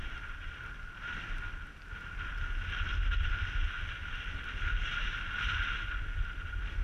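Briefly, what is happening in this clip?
Snowboard sliding over snow.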